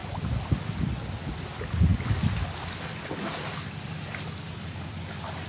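Steady rush of floodwater, with low gusts of wind buffeting the phone's microphone, strongest about one and a half seconds in.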